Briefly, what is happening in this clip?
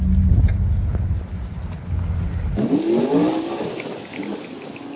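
Pickup truck with a tailgate salt spreader working across an ice-covered lot.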